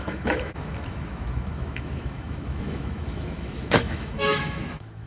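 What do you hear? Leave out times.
BMX bike on paving.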